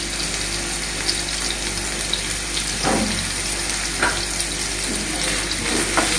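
Thinly sliced onions frying in hot oil in a pan, a steady sizzle.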